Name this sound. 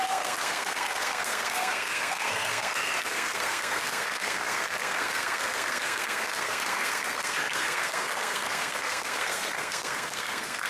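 applause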